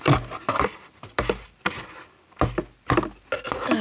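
A plastic toy horse figure knocking and scraping against the sides of a cardboard box, a series of irregular knocks.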